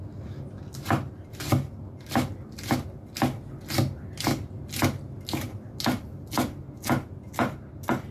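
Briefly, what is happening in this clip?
Kitchen knife chopping green chilies on a cutting board.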